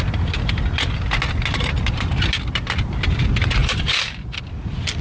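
Thin titanium panels of a Bushbox XL stove clinking and tapping together as they are handled, a quick run of small metallic clicks over a steady low rumble.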